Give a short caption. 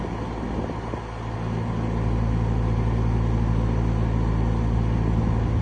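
Caterpillar 306 mini excavator's Mitsubishi 4M40 four-cylinder diesel running steadily while the machine tracks and works its hydraulics.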